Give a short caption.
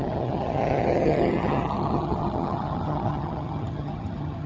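Street traffic.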